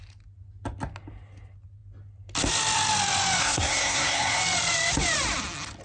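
Cordless drill-driver running for about three seconds, driving a Phillips screw through a metal drawer runner into a chest-of-drawers side panel. Its motor whine sinks in pitch as it stops. A few light clicks come before it starts.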